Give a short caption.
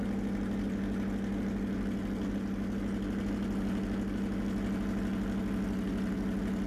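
Vintage Porsche sports-racing car's engine being started.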